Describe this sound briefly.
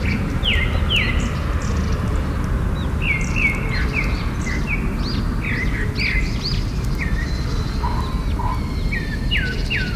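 Outdoor nature ambience.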